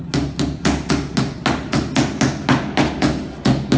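Rubber mallet tapping a large ceramic floor tile in a steady run of quick blows, about four a second, bedding the tile down into the mortar to level it with its neighbours.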